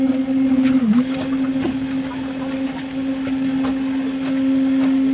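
A machine motor running steadily with a low hum, dipping briefly in pitch about a second in, with a few faint clinks of shovels on iron pans.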